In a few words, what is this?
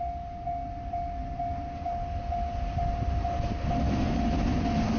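freight train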